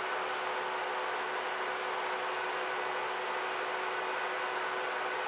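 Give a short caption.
Steady hum and hiss of running video projectors' cooling fans, with a few faint steady whining tones and no change throughout.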